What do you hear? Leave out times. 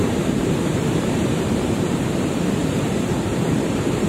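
Cold lahar flood, a volcanic mudflow of water and debris, rushing down Mount Semeru's river channel as a loud, steady torrent while it is still rising, with heavy rain falling.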